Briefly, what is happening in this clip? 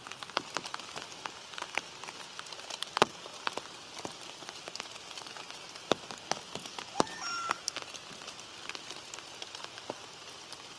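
Steady rain hissing, with many irregular drop ticks.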